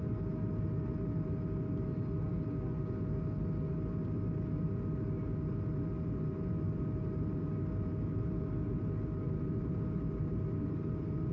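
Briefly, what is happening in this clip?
Cabin noise inside an Airbus A220-300 in flight: its Pratt & Whitney PW1500G geared turbofans and the airflow make a constant low rumble, with a steady two-note hum held over it.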